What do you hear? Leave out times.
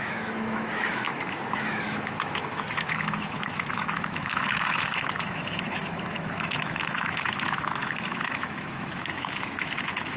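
Ducks dabbling their bills in the juicy flesh of a hollowed-out watermelon half, making rapid wet clicks and slurps.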